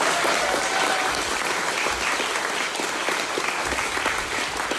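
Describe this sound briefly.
Crowd applauding.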